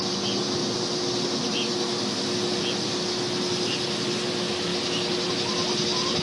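Summer garden ambience: a steady high-pitched insect drone with short chirps about once a second, over a steady low hum.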